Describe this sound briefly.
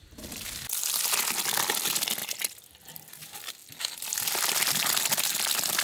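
Masses of tiny live river fish (ayira meen) being tipped from steel plates into a bamboo basket: a dense wet crackling of thousands of small fish slithering and flicking, in two long pours with a short lull between.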